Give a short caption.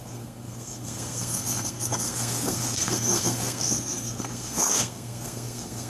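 Boxer dog sniffing and snuffling with its nose pushed into a quilted bedspread, the fabric rustling faintly. A few short, sharp blows of breath through the nose.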